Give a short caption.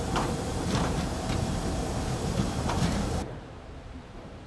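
Loud rushing noise with a faint steady hum and several rattling clicks, as inside a moving vehicle.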